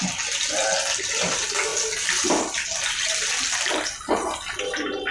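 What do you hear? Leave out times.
Mushroom pakodas deep-frying in hot oil with a dense, steady sizzle, stirred with a spoon that scrapes and taps against the kadai.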